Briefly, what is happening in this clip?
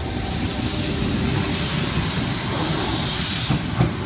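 Sydney Tangara electric train pulling away from the platform and running past. It starts with a rising motor whine and a rush of wheel and air noise.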